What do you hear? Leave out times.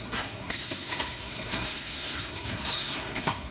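Fully automatic PET bottle stretch blow moulding machine running.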